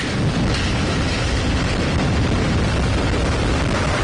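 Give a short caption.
Wind rushing and buffeting over the microphone of a helmet camera on a moving motorbike: a loud, steady, rumbling noise with the bike's running and road noise under it.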